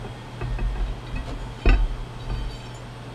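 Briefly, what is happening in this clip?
Steel rings and other metal internal parts of a hydraulic cylinder clinking and knocking as they are handled on a wooden workbench and fitted onto the rod.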